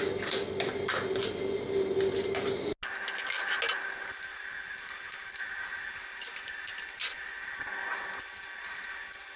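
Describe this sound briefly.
Scattered light taps and clicks of a plastic spatula and plastic tubs against a glass bowl as gelatin cubes are scooped into it, over a faint steady hum.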